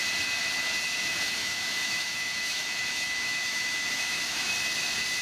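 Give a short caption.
English Electric Lightning's twin Rolls-Royce Avon turbojets running steadily: a high-pitched whine over a rushing hiss.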